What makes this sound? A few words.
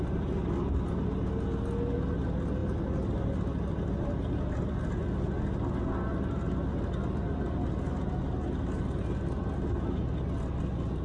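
diesel locomotive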